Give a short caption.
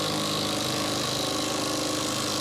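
Hyper Tough 12-volt brushless impact driver driving 4-inch timber screws into a 2x4, its hammering steady under load.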